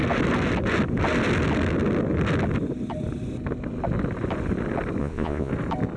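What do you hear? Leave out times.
Wind buffeting the microphone on a moving bike, with a steady road rumble and scattered short knocks and rattles.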